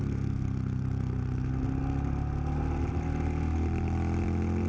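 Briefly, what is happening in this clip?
BMW F850GS's 853 cc parallel-twin engine heard from on board while riding, its pitch rising and falling as it accelerates and changes gear.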